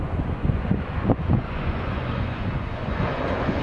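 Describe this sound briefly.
Boeing 737 airliner's jet engines on landing.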